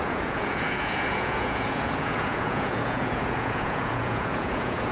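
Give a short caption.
Shallow stream water running steadily over stones, with a few faint bird calls.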